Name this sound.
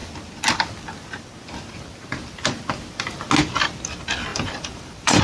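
laptop parts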